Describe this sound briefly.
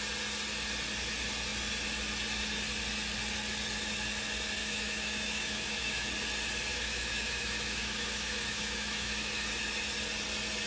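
Thermwood five-axis CNC router running as it machines a block, with a steady hum and hiss from its spindle and machine.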